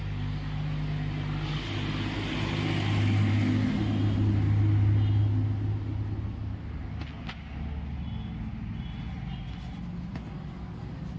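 A motor vehicle engine running with a steady low hum. It grows louder about three to five seconds in, then eases off.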